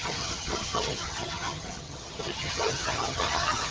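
Halwa cooking in a pan as it is stirred, giving a faint, steady sizzling hiss.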